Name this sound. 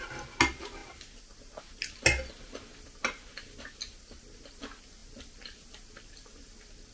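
spoon and bowl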